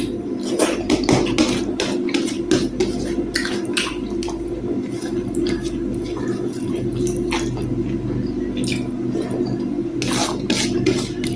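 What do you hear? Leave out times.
Eating rice and thin chicken curry by hand from a steel plate: fingers squishing and mixing the wet rice, and chewing with wet mouth clicks at irregular moments.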